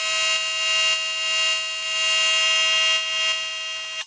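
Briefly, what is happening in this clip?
Plasma cutter cutting sheet steel.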